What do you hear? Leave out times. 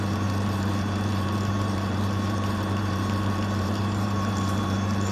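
Steady machine hum from a Radiometer ABL80 FLEX blood gas analyzer pumping solution through a newly installed sensor cassette during sensor initialization.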